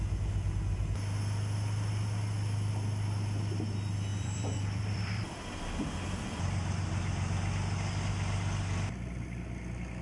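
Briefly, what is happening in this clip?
Heavy eight-wheeled military missile launcher trucks' diesel engines running.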